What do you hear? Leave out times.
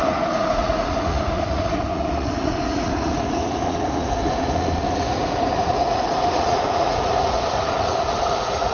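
Small gas turbine of a radio-controlled model jet running at taxi power, a high whine that rises and falls in pitch with the throttle over a steady rushing tone. It grows louder as the jet taxis closer.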